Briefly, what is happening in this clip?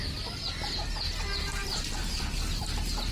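Chickens calling: a steady stream of high, quick, falling peeps.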